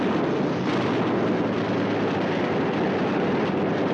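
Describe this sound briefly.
Loud, continuous din of B-17 Flying Fortress engines in air combat.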